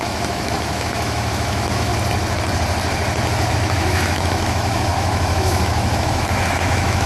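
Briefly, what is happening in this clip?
Fire engine's diesel engine running steadily.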